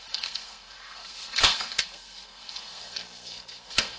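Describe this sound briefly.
Sewer inspection camera being pushed down a sewer line.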